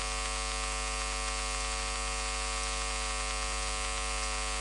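Steady electrical mains hum: a low hum near 50 Hz with a ladder of evenly spaced overtones, unchanging throughout.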